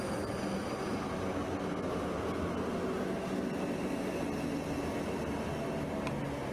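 South Western Railway electric multiple unit slowing to a stop at a platform: a steady rumble of wheels on rail with the whine of its electric traction motors falling and fading as it brakes.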